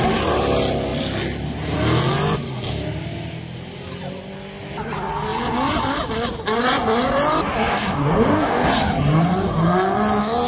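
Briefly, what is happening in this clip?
Drift cars sliding through a corner: engines revving hard, the pitch climbing and falling again and again with the throttle, over tyres squealing and skidding.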